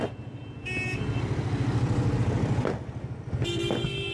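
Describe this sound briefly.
Firecrackers going off amid road traffic: four sharp bangs, over the steady hum of vehicle engines.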